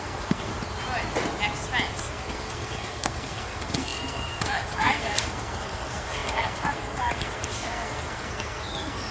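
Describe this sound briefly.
A horse's hooves beating on the dirt of a riding arena as it canters, over a steady low rumble.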